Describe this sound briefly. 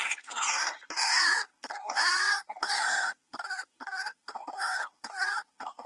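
White-breasted waterhen calling.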